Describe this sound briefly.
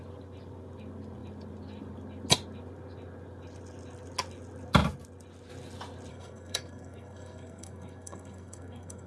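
A wooden spatula and a metal fork tapping and scraping against a frying pan as food is worked and folded in it: scattered light clicks and knocks.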